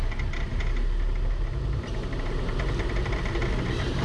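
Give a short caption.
A sportfishing boat's inboard engines running with a steady, loud low rumble, with a wash of rushing water over it.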